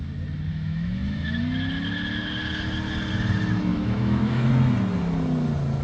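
Pontiac Firebird engine revving as the car drives close past, with a high tyre squeal about one and a half seconds in. The sound peaks about four and a half seconds in, then the engine note drops in pitch as the car goes by.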